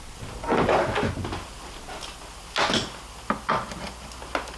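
Cable handling and a power cord's plug being pushed into the socket on a plasma TV's power supply board: a rustling stretch about a second in, then several sharp plastic clicks.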